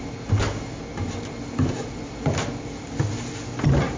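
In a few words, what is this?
knocks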